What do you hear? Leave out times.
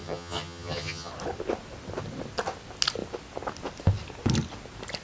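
Close-up crunching and chewing of crackers.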